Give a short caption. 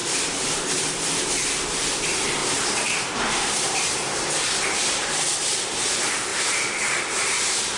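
Continuous rubbing and scratching handling noise from a camera microphone brushing against cloth, made of many quick scrapes.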